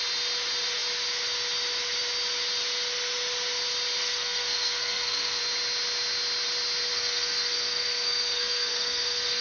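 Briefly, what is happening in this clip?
Router spindle on a homemade CNC router running at speed while its small bit mills a groove in a plastic sheet. It gives a steady high-pitched whine over a hiss of cutting, with only brief small dips in the whine.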